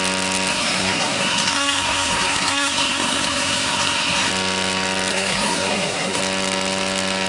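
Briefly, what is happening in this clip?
Sig Kadet Senior model airplane's engine running at a steady speed in flight, heard loud and close from onboard the plane.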